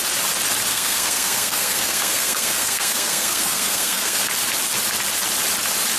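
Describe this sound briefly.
A steady, even hiss of noise with a few faint ticks scattered through it.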